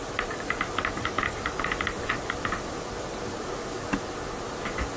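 Thin wooden rolling pin rolling out bread dough on a floured board: a quick run of light clicks and taps that thins out to a few scattered ones after about three seconds.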